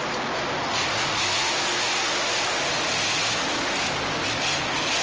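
Monster truck engine running loud and steady in a stadium, heard from the stands as a dense, even wash of noise with a low engine drone underneath.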